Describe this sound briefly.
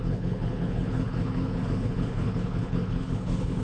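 Motorcycle engines idling steadily at close range.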